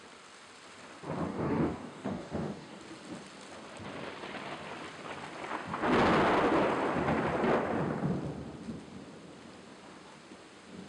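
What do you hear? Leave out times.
Thunder rolling over steady rain.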